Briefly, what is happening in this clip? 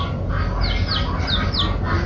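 Newly hatched chicks peeping.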